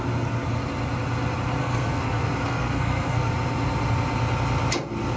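John Deere 290G excavator's diesel engine idling steadily, close by, with a brief knock about four and a half seconds in.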